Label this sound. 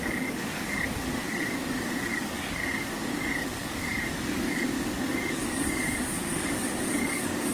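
cricket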